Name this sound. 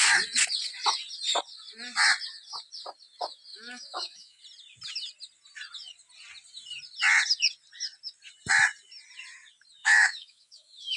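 chickens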